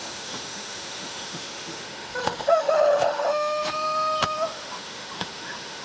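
A rooster crows once, starting about two and a half seconds in, with a rising opening and then a long held note. A hoe chops into the soil a few times.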